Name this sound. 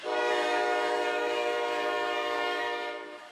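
train horn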